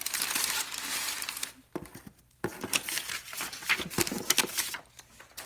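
Brown kraft packing paper crumpling and crinkling as it is pulled out of a cardboard shipping box: steady rustling for about two seconds, then a run of shorter rustles and light knocks that dies down near the end.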